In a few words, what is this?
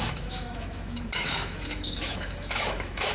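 hoof rasp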